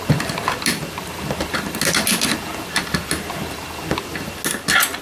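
Irregular light metallic clicks and taps of a wrench and pliers on a potentiometer's mounting nut and shaft, gripping and turning to free the broken potentiometer from a metal panel. The clicks bunch up about two seconds in and again near the end.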